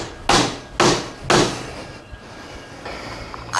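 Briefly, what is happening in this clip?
Hammer tapping on the motorcycle's handlebar.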